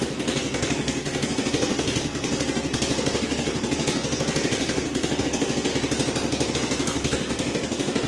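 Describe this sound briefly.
Small engine of a homemade vehicle running steadily.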